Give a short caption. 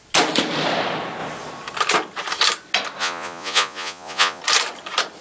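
6.5mm Carcano M38 short rifle firing cast-bullet loads.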